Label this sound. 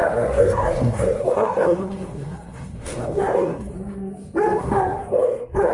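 dogs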